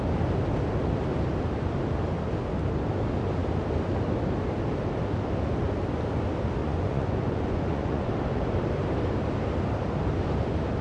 This is a recording of the beach near to Lancoyén. I used Sennheiser MS microphones (MKH8050 MKH30) and a Sound Devices 633.